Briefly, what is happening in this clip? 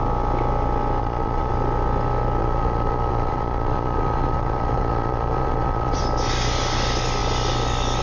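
Refrigerant hissing loudly out of an air-conditioner service-port fitting.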